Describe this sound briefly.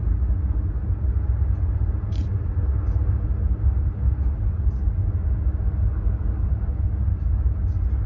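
Distant search-and-rescue helicopter hovering: a steady low rumble with a faint hum above it.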